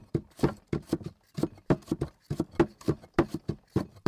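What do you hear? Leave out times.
Cleaver chopping a root into thin slices on a thick round wooden chopping block.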